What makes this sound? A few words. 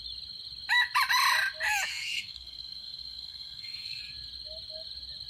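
rooster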